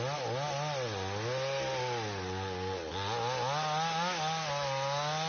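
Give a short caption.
Small New Paxton gasoline chainsaw cutting into the trunk of a jengkol tree, its engine pitch rising and falling over and over as the chain bites into the wood.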